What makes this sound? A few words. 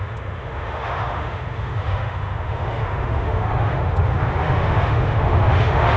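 jet engine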